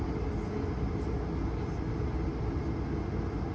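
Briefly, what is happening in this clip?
Steady cabin rumble inside an Airbus A220-300 airliner, its Pratt & Whitney PW1500G geared turbofans running, with a constant hum in the rumble.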